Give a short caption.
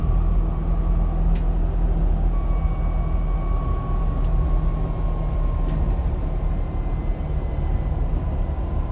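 Optare Metrodecker double-decker bus on the move, heard from inside on the upper deck: a steady low rumble with a thin whine that drifts a little up and down in pitch.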